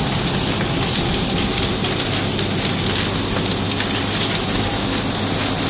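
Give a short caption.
Wooden rubbish shelter burning: a steady hiss of flames with many small crackles and pops, over a steady low hum.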